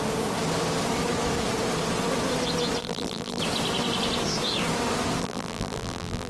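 Honeybees buzzing faintly and steadily as they forage on lavender flowers. A brief high, rapid trill cuts in about two and a half seconds in and ends in a short falling note.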